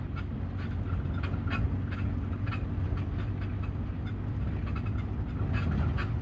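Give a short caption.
A car driving, heard from inside the cabin: a steady low rumble of engine and road noise, with scattered knocks and rattles.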